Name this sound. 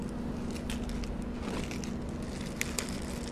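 plastic bag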